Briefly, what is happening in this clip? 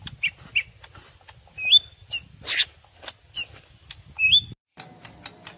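Cucak ijo mini (small green leafbirds) calling: a fast, dense string of sharp chirps and short falling whistled notes from two birds answering each other as if fighting, mixed as a lure call for trapping the species.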